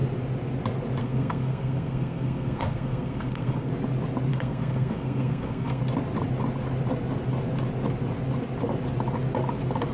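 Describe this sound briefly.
Steel switch-box cover plate being handled and screwed on: scattered light metallic clicks and taps.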